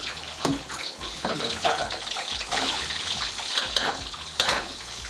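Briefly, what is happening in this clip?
Mustard and cumin seeds spluttering in hot oil in a large aluminium kadhai: a steady sizzling hiss full of sharp crackles and pops.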